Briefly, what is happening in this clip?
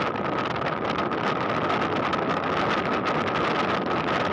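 Motorcycle riding at steady cruising speed: wind rushing over the microphone together with the engine running, a steady high-pitched whine over the rush.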